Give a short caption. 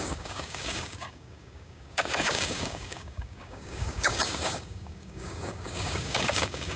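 Someone walking through tall grass.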